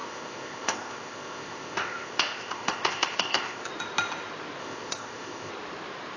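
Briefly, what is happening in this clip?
Glassware clinking: a quick, irregular series of light, ringing clinks as something is stirred and tapped against a glass beaker while extraction fluid is mixed.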